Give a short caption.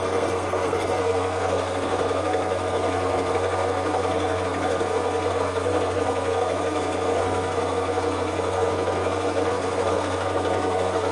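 Cine film projector running steadily, its mechanism whirring evenly throughout.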